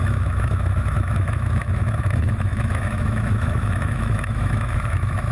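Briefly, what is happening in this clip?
Racing kart's Honda GX160 single-cylinder four-stroke engine running hard at race speed, heard onboard. The level holds steady.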